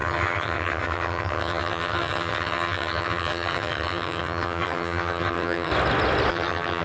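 Steady outdoor background noise with a faint constant hum and a soft click about four and a half seconds in.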